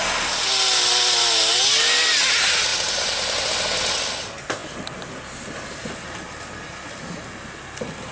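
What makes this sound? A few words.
power saw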